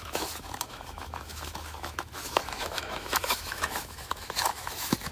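Cardboard webcam box being handled and pried open: scattered light scrapes, rustles and small clicks of cardboard over a low steady hum.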